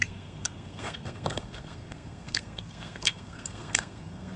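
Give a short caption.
Someone chewing a soft, chewy gummy candy, with irregular small wet mouth clicks.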